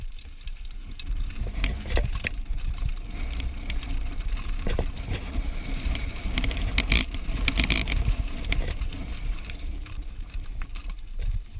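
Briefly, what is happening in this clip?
Mountain bike riding down a loose gravel trail: wind rumbling on the camera's microphone, tyres crunching over stones and the bike rattling.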